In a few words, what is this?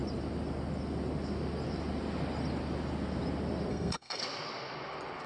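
air rifle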